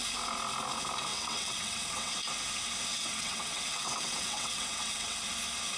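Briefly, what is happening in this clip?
Steady running noise of a sportfishing boat under way: engine drone mixed with the hiss and churn of its wake.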